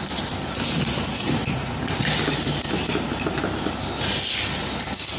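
Aluminium foil tape crinkling and rustling quietly as fingers press and crimp it down onto a circuit board as a heat mask, with scattered small clicks and crackles.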